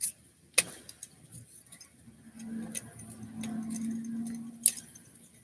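Plastic clicks of a Transformers Siege deluxe Impactor action figure's joints and panels being twisted and folded by hand during transformation: scattered sharp clicks, a few louder ones. A faint low hum runs under the clicks for about two seconds in the middle.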